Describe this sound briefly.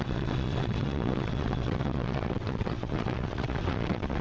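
BMW R1250 RT's boxer-twin engine running at speed on the move, buried under heavy wind noise on the microphone.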